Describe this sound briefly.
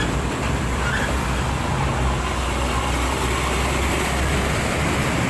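Heavy diesel truck hauling an excavator on a lowboy trailer passing close by.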